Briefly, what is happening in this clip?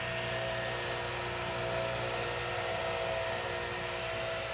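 Cozzoli vial washer running with its pump on: a steady machine hum with several held tones.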